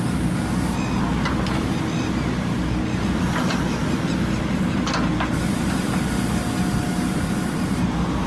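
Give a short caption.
JCB 3DX backhoe loader's diesel engine running steadily under working load as the backhoe arm digs and moves soil. A few sharp knocks stand out over the engine.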